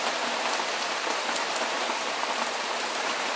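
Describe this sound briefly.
Steady rain falling: an even hiss with scattered light drop ticks, unchanging throughout.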